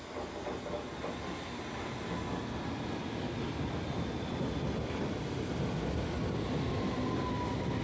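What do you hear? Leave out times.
London Underground trains running at the platform: wheels on rail and traction motors build to a steady, loud rumble with a low motor hum.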